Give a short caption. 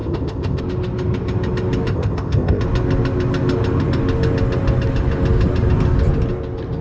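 Vekoma Boomerang roller coaster train running its course after release from the lift spike.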